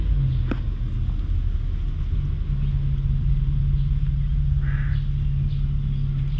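A low, steady hum with a rumble beneath it, joined by a brief, faint higher chirp about four and a half seconds in.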